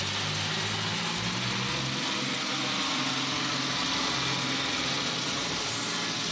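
Farm tractor's diesel engine running steadily as the tractor drags a rear blade across a grain-drying yard, its note shifting up and down a little.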